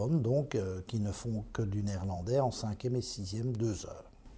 Court-St.-Étienne, Belgique - The school director
Children ask questions to their school director, as these children want to learn how to become a press reporter.